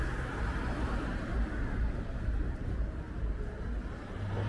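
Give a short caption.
City street ambience: a steady low rumble of road traffic.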